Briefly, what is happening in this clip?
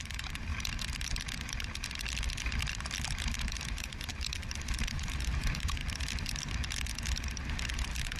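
Wind rushing over the microphone of a scooter ridden at about 85 km/h in the rain, a steady low rumble under the hiss of rain and tyre spray on the wet road, with raindrops ticking on the mic.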